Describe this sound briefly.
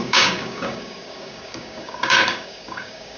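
Sharp clicks and knocks of small hard objects on a wooden tabletop.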